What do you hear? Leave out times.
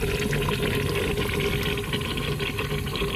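Urinal flush valve firing: a sudden knock.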